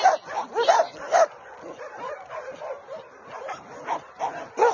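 Shelter dogs yipping and barking in short rising-and-falling calls, several a second. The calls are fainter for a couple of seconds in the middle, then louder again near the end.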